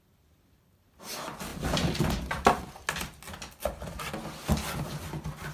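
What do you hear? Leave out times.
Large black dog clawing and biting at a cardboard shipping box, scratching, knocking and tearing the cardboard in irregular bursts.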